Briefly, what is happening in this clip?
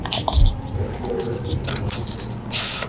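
Cardboard and paper packaging of an Apple Pencil box being handled and opened: scattered sharp clicks and taps.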